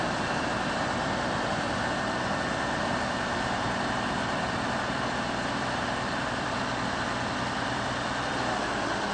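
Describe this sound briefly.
MAN TGA 26.440 truck's six-cylinder diesel engine idling steadily.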